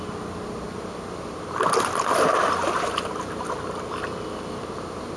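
Water splashing: a hooked gar thrashes at the surface as a landing net is dipped under it. The splashing comes in one loud, ragged burst about one and a half seconds in, lasts about a second, then dies away.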